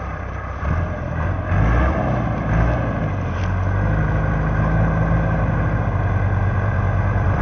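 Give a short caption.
Diesel tractor engines running.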